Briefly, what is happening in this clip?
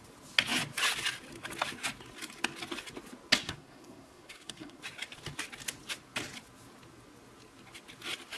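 Small steel roller chain and needle-nose pliers clicking and rattling as the chain is joined to small machined steel blocks by hand.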